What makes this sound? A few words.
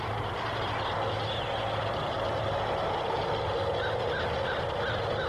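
ambient noise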